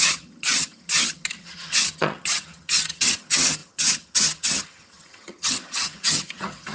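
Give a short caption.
Aerosol spray-paint can spraying metal pedal-cluster parts in many short hissing bursts.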